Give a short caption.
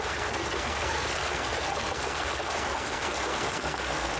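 Steady rush of water flowing through a miniature concrete dam model, through its turbine well and out of its outlet openings.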